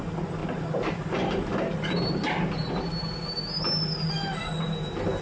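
Lovol crawler excavator's engine running steadily as its steel tracks climb steel loading ramps onto a truck bed, with irregular metal clanks and a high metallic squeal from about one and a half to four and a half seconds in.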